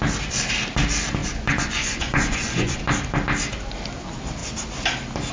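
Chalk writing on a chalkboard: an irregular run of short taps and scratches as a word is written, thinning out for a moment about two-thirds of the way through.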